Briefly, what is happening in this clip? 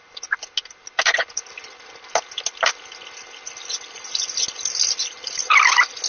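Scattered light clicks and knocks of a wooden spatula stirring and tapping a frying pan of thick simmering sauce.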